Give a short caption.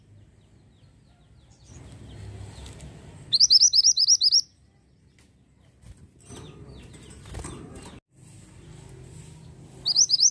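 Caged minivet (mantenan) singing.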